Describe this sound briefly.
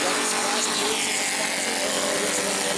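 Engines of several short-track stock cars running at speed around the oval.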